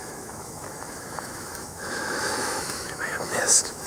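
Soft rustling and close breathing from a hunter walking slowly through brush, with a brief whisper near the end.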